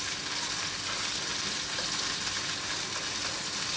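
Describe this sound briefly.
Coconut milk curds sizzling steadily in their own oil in a nonstick wok, stirred and scraped continuously with a plastic spatula. This is latik being cooked down toward golden brown.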